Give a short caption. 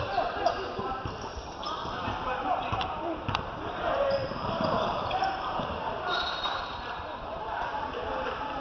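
Basketball game in a gym: indistinct chatter and calls from players and spectators, mixed with a ball bouncing on the hardwood court.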